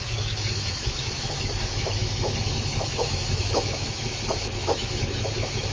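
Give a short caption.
Fuel-injected PCM 6.0L V-8 inboard in a 1955 Chris-Craft Continental running steadily amid a constant rush of water.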